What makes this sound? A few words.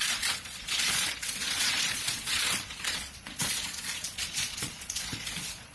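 plastic bag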